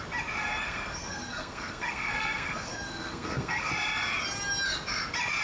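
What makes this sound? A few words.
phone alarm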